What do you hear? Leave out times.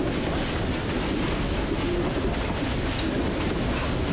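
Western Maryland Scenic Railroad train on the move: a steady rumbling rush of running noise, heaviest in the low end.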